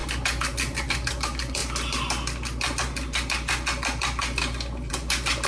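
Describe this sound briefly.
A fork beating an egg in a small bowl: fast, steady clicking of the tines against the bowl.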